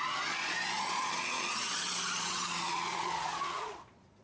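Pickup truck's rear tyres spinning on pavement in a burnout: a loud, continuous tyre squeal that rises and then falls in pitch, cutting off about four seconds in.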